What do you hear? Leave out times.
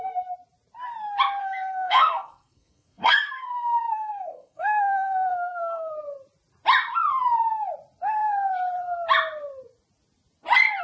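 Long-haired chihuahua howling.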